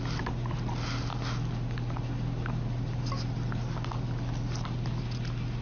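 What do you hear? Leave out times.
A dog gnawing a rawhide chew while a cat tussles with it on carpet: scattered soft clicks and scuffs over a steady low hum.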